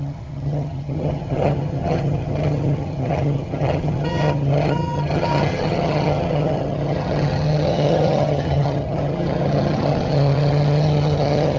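Carbureted 1.6-litre four-cylinder engine of a 1988 Chevrolet Chevette, heard from the driver's seat, revving at the start line. A car horn beeps twice about four seconds in, then the engine accelerates hard at full throttle: its pitch climbs, falls back at gear changes, and climbs again.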